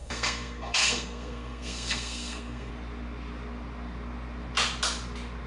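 A few sharp clicks and a brief rustle of handling, then near the end a faint, regular ticking about three times a second, typical of a motorcycle turn-signal flasher relay blinking, all over a steady low hum.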